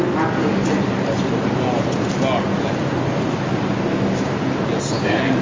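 Steady running noise inside a New York City subway car, with a low hum from the train's motors under it. Indistinct voices come and go over it.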